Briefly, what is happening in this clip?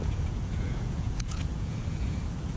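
Steady low rumble of wind buffeting the microphone, mixed with road traffic in the background.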